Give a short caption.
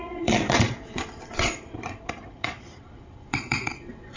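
Metal clinking and tapping on a tiled floor: a brass padlock and a thin steel rod being handled and set down. There are about a dozen sharp knocks in irregular clusters.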